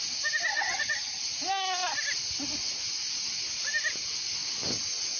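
A young miniature goat kid bleating several times in short, high, quavering calls, over a steady high hiss.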